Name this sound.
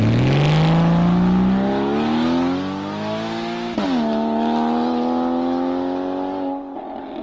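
car exhaust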